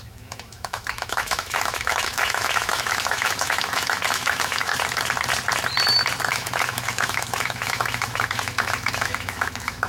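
A small crowd applauding, starting about half a second in and dying away near the end.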